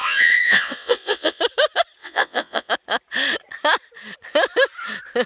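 A person laughing in a long run of quick, pitched bursts, with a high squeal about half a second in and another near the end.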